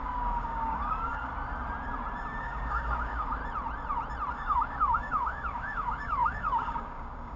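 Emergency vehicle siren sounding a slow wail, then switching about two and a half seconds in to a fast yelp of about two sweeps a second, which cuts off about six and a half seconds in. A steady road rumble runs underneath.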